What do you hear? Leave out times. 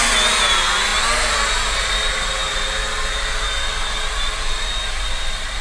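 E99 K3 Pro toy quadcopter drone flying.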